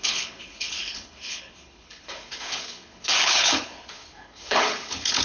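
Metal rattling and clattering as a wire pet cage is handled, followed near the end by keys jangling and scraping into a door lock. The sounds come in several separate bursts, the loudest about two-thirds of the way through.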